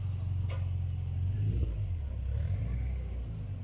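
Car engine running with a low, pulsing rumble, and a single sharp click a little under a second in.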